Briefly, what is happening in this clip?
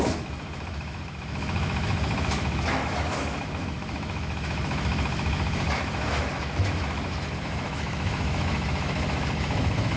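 13 hp diesel engine running steadily, driving an oil palm loose-fruit (brondol) thresher, with scattered short knocks and rattles over the low engine hum.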